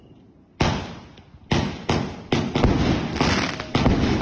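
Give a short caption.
A 2-inch, 49-shot fireworks cake firing its final shots.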